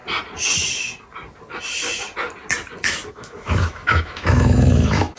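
Alaskan malamutes panting and sniffing up close in a string of short breaths, with a couple of sharp clicks about two and a half seconds in and a louder low rumble shortly before the end.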